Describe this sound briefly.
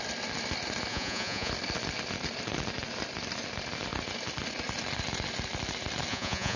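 DC mixer grinder running on battery power with its small stainless steel jar held down by hand: a loud, steady motor sound with a dense rattle.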